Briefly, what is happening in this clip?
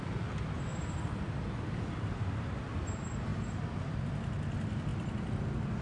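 Busy city street traffic: a steady low rumble of motorbike and car engines passing and idling at a junction.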